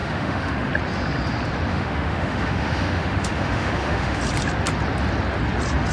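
Steady rush of a shallow river running over a cobble bed, with a few faint ticks in it.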